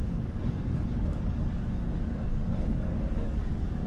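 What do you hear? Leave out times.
Interior noise of a moving bus heard from inside the cabin: a steady low rumble.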